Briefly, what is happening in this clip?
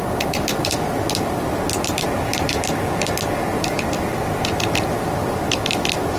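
Great tit pecking at a hanging seed cake: irregular clusters of quick, faint taps over a steady low hiss.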